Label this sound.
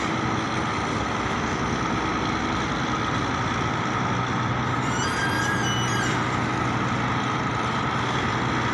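boat engine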